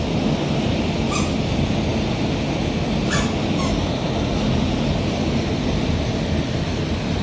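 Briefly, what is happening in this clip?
Hail falling steadily in a heavy hailstorm, an even constant hiss of stones striking the ground and surfaces. A few short sharp sounds cut through it.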